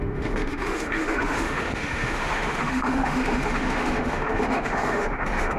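Tap water running in a thin, steady stream from a bathroom faucet into a plastic measuring container, splashing as it fills. A single sharp click about one and a half seconds in.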